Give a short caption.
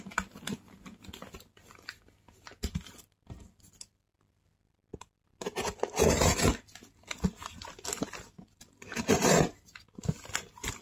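A plastic mailing bag is crinkled and rustled close to the microphone.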